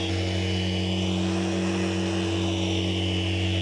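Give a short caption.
Power sander with 120-grit paper running steadily while keying (scuff-sanding) the fiberglass cabin top to prepare it for non-skid coating.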